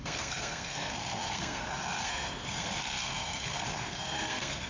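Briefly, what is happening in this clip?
Fire engine's diesel engine running with a steady low rumble, with scattered crackles.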